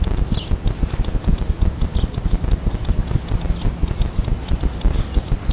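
A Pomeranian rubbing and rolling in grass: a quick, uneven run of rustling ticks, several a second, over low thumps as its body pushes along the ground.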